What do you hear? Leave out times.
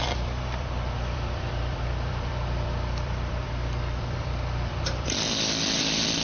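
Stick-welding arc crackling and sizzling in stretches.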